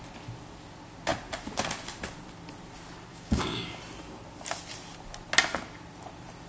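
Plastic laptop case being handled and turned over on a glass counter: a few light clicks and knocks, a heavier thump about three and a half seconds in, and a sharp knock a couple of seconds later.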